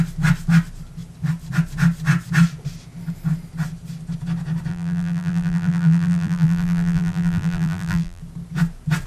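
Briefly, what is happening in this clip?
Pen nib scratching across paper in quick runs of short sketching and hatching strokes, with brief pauses between the runs, over a steady low hum.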